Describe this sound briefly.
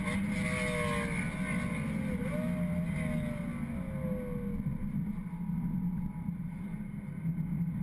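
BMW 335xi's twin-turbocharged straight-six running hard on track, heard from inside the cabin over heavy road and tyre rumble.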